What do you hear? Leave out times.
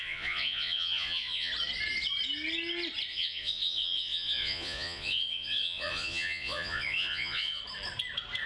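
White-rumped shamas singing, several overlapping in a dense, unbroken stream of varied high whistles and rapid repeated notes.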